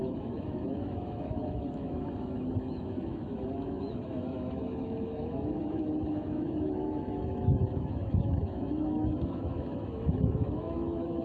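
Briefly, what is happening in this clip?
A steady engine drone.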